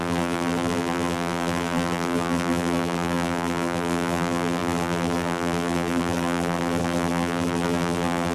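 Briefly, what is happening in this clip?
River rapids rushing steadily: churning whitewater pouring over a ledge and through a hole.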